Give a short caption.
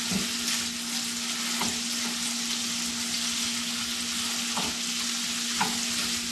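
Shredded pork frying in a nonstick pan with a steady sizzle. A wooden spatula stirs and turns it, scraping and tapping the pan now and then. A steady low hum sits underneath.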